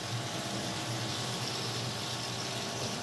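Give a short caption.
Homemade CNC milling machine cutting a clamped plate under flood coolant: the spindle and end mill run steadily with several held tones over a low hum, and a hiss of cutting and coolant spray that swells and fades.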